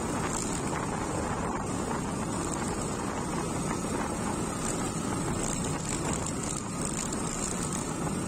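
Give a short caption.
Motorcycle engine running steadily while under way, with wind noise on the microphone.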